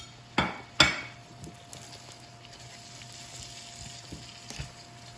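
A few sharp clinks as chicken is scraped off a plate into a skillet, then a spatula stirring chicken, spinach and asparagus in the pan, with soft knocks over a low, steady sizzle of sautéing.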